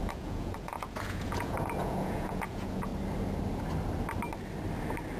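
Scattered sharp clicks and light knocks, irregular and some in quick clusters, over a steady low hum.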